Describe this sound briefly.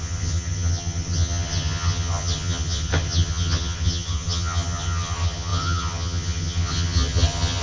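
Outdoor wildlife ambience: a steady high-pitched whine runs under short, rapid series of chirps, over a low rumble.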